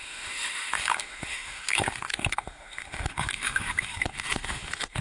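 Swimmers splashing and sloshing in a freshwater cave pool: an irregular run of sharp splashes over a steady wash of moving water.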